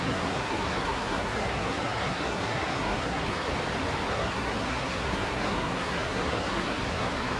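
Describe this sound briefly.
Mountain stream rushing over rocks and riffles, a steady, unbroken rush of water.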